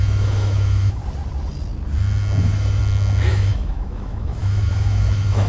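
Mobile phone set to vibrate buzzing against a wooden table with an incoming call: three buzzes of about a second and a half each, with short gaps between.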